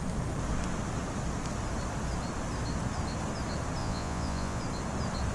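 A small bird calling repeatedly in short, high, falling notes, about three a second, over a steady low rumble of wind.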